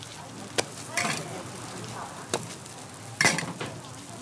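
Hotteok (Korean sweet pancakes) sizzling on a dry, unoiled steel griddle, with sharp metallic clanks as stainless-steel hotteok presses are handled on it. There are three clanks, the loudest about three and a half seconds in.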